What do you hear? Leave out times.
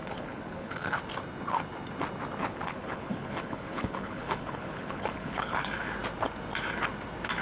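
Close-miked chewing and wet mouth sounds of a person eating chicken biryani, a steady run of irregular crackly clicks and smacks.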